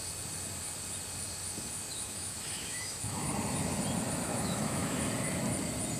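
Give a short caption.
Insects chirring steadily in a high, finely pulsing drone over quiet rural ambience.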